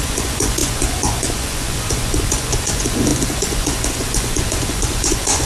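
Typing on a computer keyboard: quick, irregular keystrokes, several a second, with one louder keystroke near the end.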